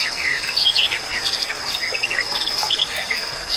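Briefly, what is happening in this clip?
Outdoor nature ambience.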